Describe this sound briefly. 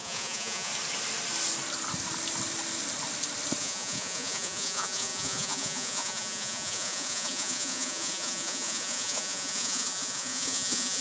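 Hose water spraying onto a metal gas grill: a steady hissing splash of water running off the grill.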